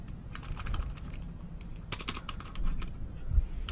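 Computer keyboard keys being typed: scattered taps, then a quick run of keystrokes about two seconds in.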